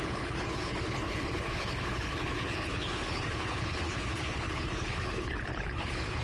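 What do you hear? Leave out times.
Twin-engine turboprop aircraft at takeoff power, a steady engine noise as it lifts off and climbs away.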